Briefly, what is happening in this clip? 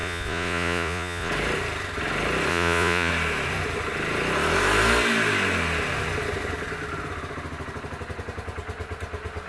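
Kawasaki Vulcan 400 Drifter's V-twin engine being started: a few broken bursts.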